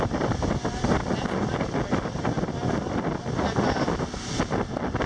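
Wind buffeting the microphone over the steady run of a small open tour boat's motor.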